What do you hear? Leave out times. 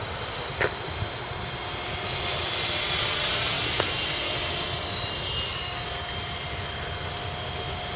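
KDS 450 electric RC helicopter in flight.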